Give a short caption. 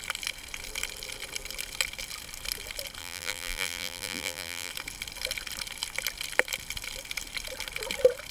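Underwater sound on a coral reef: a steady crackle of short clicks.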